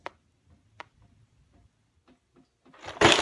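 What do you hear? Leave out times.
A Monopoly token tapped along the board's spaces.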